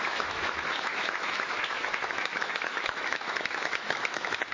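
Audience applause: many people clapping steadily in a large hall.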